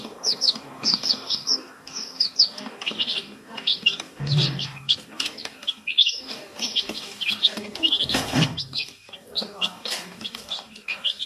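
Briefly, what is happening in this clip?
Several chicken chicks peeping in rapid runs of short, high, falling cheeps. Scattered knocks and rustles come from a hand handling them on a plastic-and-wire cage floor, with one louder knock late on.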